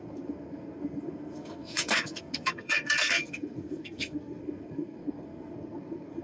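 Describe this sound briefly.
A steady low hum runs throughout.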